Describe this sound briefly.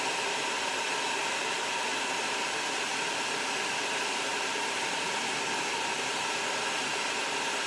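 Large pet grooming dryer blowing steadily: an even rush of air with a faint steady whine in it, holding at one level throughout.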